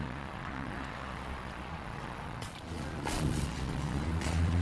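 A car driving, heard from inside: a steady low road and engine rumble. About two and a half seconds in it turns louder and deeper, with a few short clicks.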